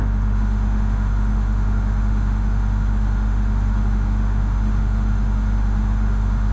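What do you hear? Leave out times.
Truck engine running steadily to drive the hydraulics of a Palfinger PK 32080 knuckle-boom crane as the boom is folded up: a constant, even drone.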